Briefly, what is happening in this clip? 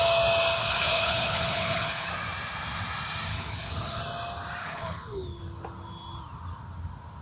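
E-flite Habu SS 70 mm electric ducted-fan jet, running on a 6S battery, whining steadily as it flies overhead, its pitch rising slightly and easing back as it passes.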